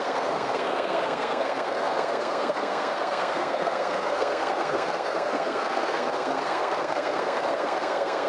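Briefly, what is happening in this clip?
Shallow rocky stream rushing steadily over stones.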